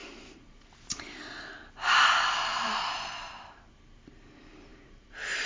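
A woman breathing slowly and audibly: two long breaths about three seconds apart, the first fading out over about two seconds. There is a small mouth click about half a second in.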